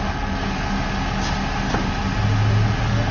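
Limousine running with a steady low engine hum, one sharp click about one and a half seconds in.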